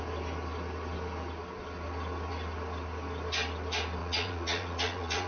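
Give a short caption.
Workshop machinery running with a steady low hum.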